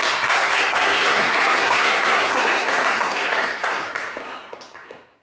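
Audience applauding, many hands clapping at once; the applause fades out about five seconds in.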